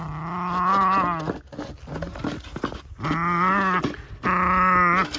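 Norwegian Elkhound puppy growling in play while mouthing a plastic jug: three drawn-out growls of about a second each, with a few sharp knocks of the jug between them.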